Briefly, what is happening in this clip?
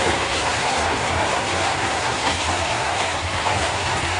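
Chunks of meat sizzling in hot oil in a large cast-iron kazan, the first frying stage of plov, as a steady loud hiss over a low hum.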